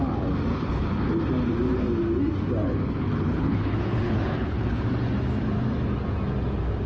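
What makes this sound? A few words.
race car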